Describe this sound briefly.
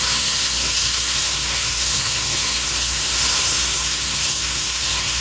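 Two thick beef steaks sizzling steadily in a little olive oil in a nonstick frying pan over a gas burner.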